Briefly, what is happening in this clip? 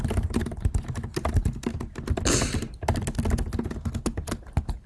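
Typing on a computer keyboard: quick runs of keystroke clicks in bursts.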